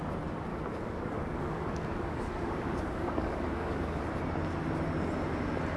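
Street ambience: a motor vehicle's engine hums steadily nearby over the general noise of traffic.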